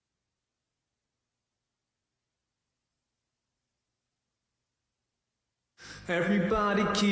Content warning
male, stem, sing, voice, vocal